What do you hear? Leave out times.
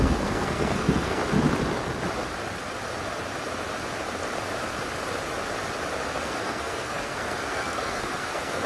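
Steady heavy rain falling, an even hiss throughout.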